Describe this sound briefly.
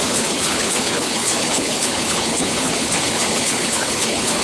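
Metre-gauge steam train hauled by a Harz Neubaulok 2-10-2 tank engine moving past. Steam hisses steadily and the coach wheels clatter over the rails.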